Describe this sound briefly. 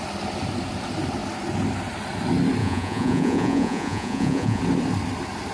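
A motorcycle engine running steadily.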